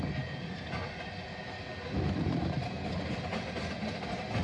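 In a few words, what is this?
freight train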